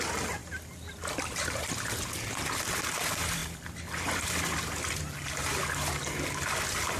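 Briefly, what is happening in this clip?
Water sloshing and splashing in a small plastic paddling pool as a large Labrador–Mastiff cross dog shifts about in it, coming in uneven bursts with a few short lulls.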